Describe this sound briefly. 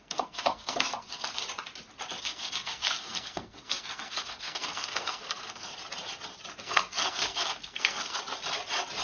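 Sharpened old metal spatula scraping cement residue and wallpaper off a log wall in quick, scratchy strokes.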